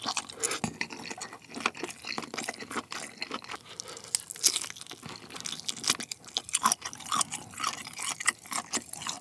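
Close-miked eating sounds: wet chewing and lip-smacking of lobster meat and ramen noodles, with many quick, irregular mouth clicks.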